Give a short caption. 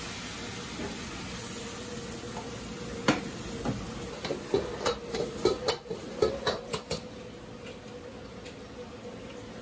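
A metal ladle clanking and scraping against a wok in quick clusters of strikes as food is stir-fried, over a steady hiss of frying.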